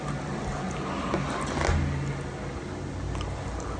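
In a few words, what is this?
chewing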